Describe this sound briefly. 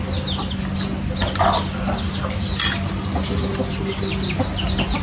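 Chickens clucking in the background.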